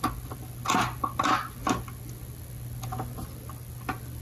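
Several light clicks and knocks of a 3D-printed plastic panel and a screwdriver being handled, the loudest about one and a half seconds in.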